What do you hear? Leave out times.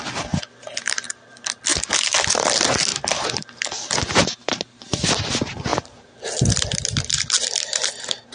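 Foil Yu-Gi-Oh booster pack wrapper being torn open and crinkled in irregular rustling bursts.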